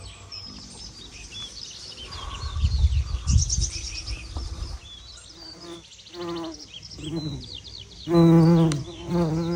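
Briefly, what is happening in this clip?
Small birds chirping and a gust of wind on the microphone.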